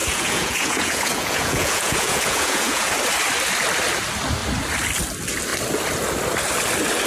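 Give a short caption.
Small waves washing in over a sandy beach at the water's edge.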